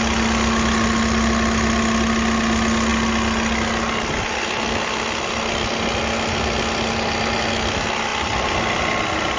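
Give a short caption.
A Volkswagen Crafter's 2.0 TDI diesel engine idling steadily, heard close up in the open engine bay.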